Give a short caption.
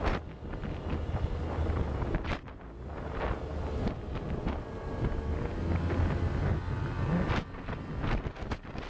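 Heavy wind buffeting the microphone over the running engine and rushing water of a boat at speed, the noise gusting with brief dips throughout.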